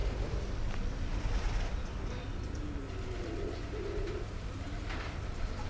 Soundscapes > Urban
250725 09h15 Albi Cloître Saint Salvy - OKM1
Subject : Cloître Saint Salvy ambience, facing north. Date YMD : 2025 July 25 Location : Albi 81000 Tarn Occitanie France. Soundman OKM1 Binaural in ear microphones. Weather : Light grey sky (with small pockets of light). A few breezes About 16°c Processing : Trimmed and normalised in Audacity.
City, July, grey-sky, OKM1, OKM-I, Tascam, France, field-recording, cloister, in-ear-microphones, Tarn, Albi, 81000, Occitanie, Binaural, cloitre, 2025, Morning, Soundman, FR-AV2, Friday, garden, in-ear